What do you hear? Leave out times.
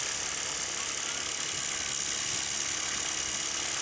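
Outrage Fusion 50 electric radio-controlled helicopter flying: the steady whine of the motor and rotor with the whoosh of the blades.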